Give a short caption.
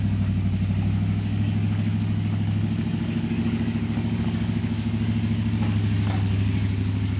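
A pickup truck's engine runs at low speed under load as it tows a loaded car trailer along a rough dirt road and passes close by. Gravel crunches and rattles under the tyres.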